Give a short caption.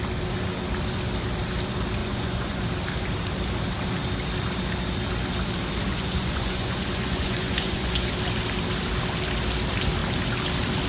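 Water from an outdoor stone fountain splashing and pattering steadily into its basin.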